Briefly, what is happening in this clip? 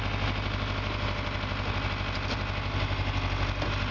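John Deere 2355 tractor's diesel engine running steadily, heard from inside the cab.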